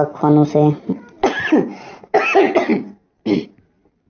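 Brief speech, then a person coughing twice, about a second apart, with a short, fainter throat sound shortly after.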